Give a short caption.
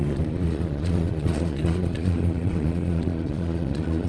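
Gulmarg Gondola cabin running along its haul rope: a steady low rumble with a faint hum and scattered clicks and rattles.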